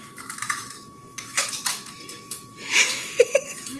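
Crisp crunches of people biting into and chewing fresh cucumber pieces, a few short sharp crunches spread out across a few seconds.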